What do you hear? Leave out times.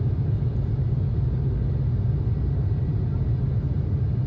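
Cabin noise of an Embraer 175 regional jet during takeoff: a loud, steady low rumble from its twin turbofan engines and the airflow and airframe around the cabin.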